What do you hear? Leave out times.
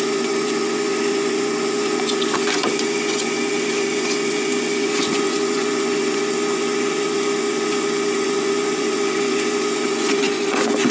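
A steady low machine hum.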